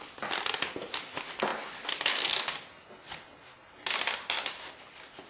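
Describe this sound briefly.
Clear plastic KABA bird-control tape crinkling and rustling as it is handled and pressed down onto a metal standing seam.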